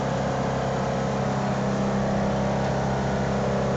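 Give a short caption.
Wood chipper's engine running steadily at speed, a loud even drone.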